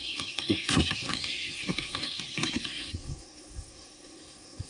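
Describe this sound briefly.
Forest ambience of insects buzzing steadily.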